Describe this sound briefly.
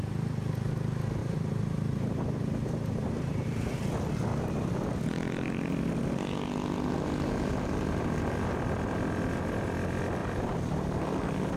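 Motorcycle engine running on the move, its pitch rising and falling with the throttle.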